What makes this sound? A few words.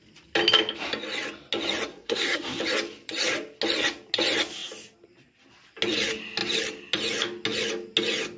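fish scaling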